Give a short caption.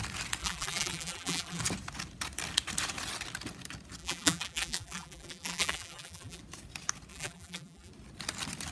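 Blue plastic strapping band crinkling and scraping as it is handled and threaded through the weave, with irregular small clicks and ticks as the strips slide and snap against each other.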